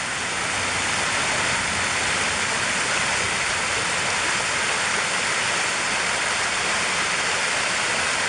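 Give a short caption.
Water from a small rock waterfall cascading over boulders into a pool.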